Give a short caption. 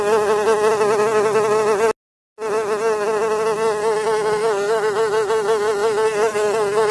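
A fly buzzing.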